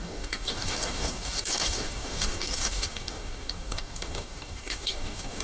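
Plastic model-kit sprue handled in gloved hands: light, irregular clicks and rattles of the plastic frame and parts.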